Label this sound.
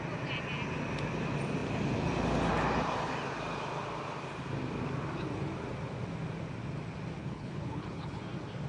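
traffic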